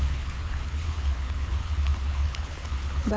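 Rain falling: an even hiss with faint scattered ticks of drops, over a steady low rumble.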